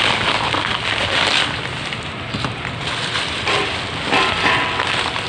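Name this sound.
plastic wrapping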